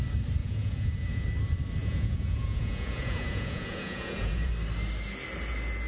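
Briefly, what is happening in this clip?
Jet truck's turbine engine running in place with a steady high whine over a loud rush.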